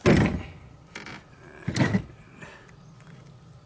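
Three knocks and thumps on a folding table, the loudest about a quarter second in, with creaky handling noise between them. They come from a heat gun being set down and a PEX tube being twisted and worked on its fitting.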